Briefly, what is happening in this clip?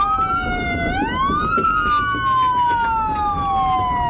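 Two police car sirens in wail mode, overlapping.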